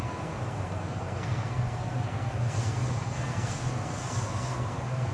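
Ice rink ambience: a steady low rumble fills the arena, with a few faint skate scrapes on the ice a little past the middle.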